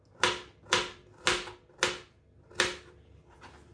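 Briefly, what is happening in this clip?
Kitchen knife slicing through a piece of fresh ginger onto a plastic cutting board.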